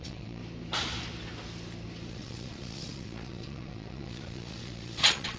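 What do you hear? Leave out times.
An engine idling steadily, with scattered scrapes and knocks of a pitchfork pushing pine straw along a metal dump-trailer bed.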